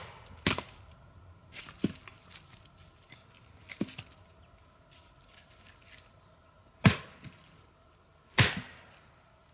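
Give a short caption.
Small axe chopping wood.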